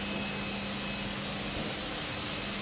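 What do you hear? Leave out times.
Air bubble film and foam sheet laminating machine running: a steady, loud mechanical hiss with a constant high whine and a low hum.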